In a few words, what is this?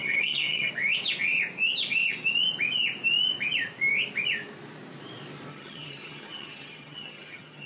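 hwamei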